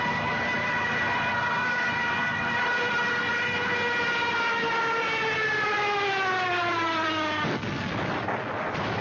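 Air-raid siren wailing: a steady tone held for several seconds, then sinking in pitch before it cuts off suddenly about eight seconds in, over a steady rushing noise.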